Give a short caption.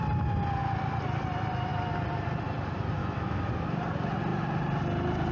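Small motorcycle engine running on the move, with a steady rush of air and road noise.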